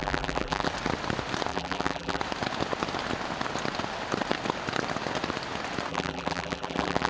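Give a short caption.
Heavy tropical rain falling steadily on the rainforest canopy and leaf-littered forest floor.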